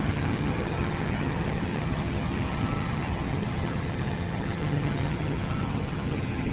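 Steady rushing of floodwater pouring down a stepped concrete weir, with a low rumble that builds near the end.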